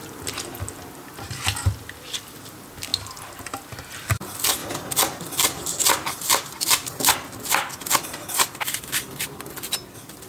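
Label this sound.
knife chopping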